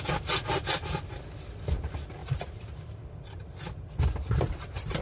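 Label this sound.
foam cutting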